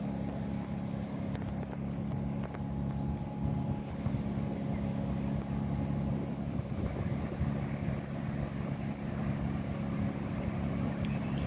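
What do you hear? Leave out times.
Diesel locomotives of an approaching Union Pacific freight train heard from a distance.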